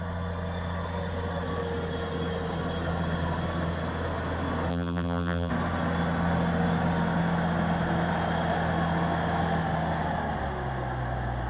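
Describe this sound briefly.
Everun ER1500F compact wheel loader's engine running under load as it pushes heavy wet snow with its plow blade, growing steadily louder as it approaches.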